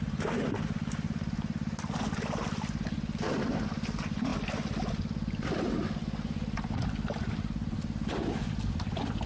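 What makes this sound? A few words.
water splashing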